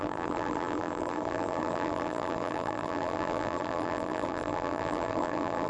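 Aciera F3 milling machine running with its mechanical power feed driving the table: a steady mechanical hum with several steady whining tones from the drive and feed gearing.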